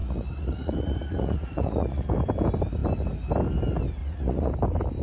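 Fishing boat's engine running steadily, with wind buffeting the microphone in irregular gusts. A faint whine wavers slowly up and down in pitch above the engine.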